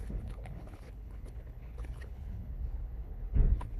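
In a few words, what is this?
plastic rustling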